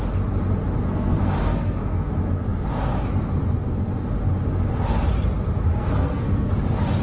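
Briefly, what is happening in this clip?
Steady low engine and road rumble of a moving car, heard from inside it.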